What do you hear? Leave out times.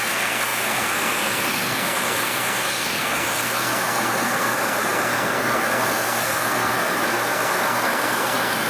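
Oxy-acetylene cutting torch hissing steadily as its cutting jet burns through the race of a seized ball bearing on an electric motor shaft.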